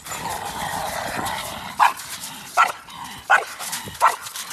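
A dog barking in play, five short barks about three quarters of a second apart in the second half.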